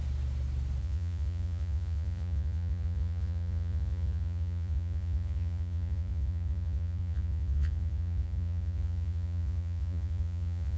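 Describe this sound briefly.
Steady low machine hum, engine-like, with no change in pitch or level.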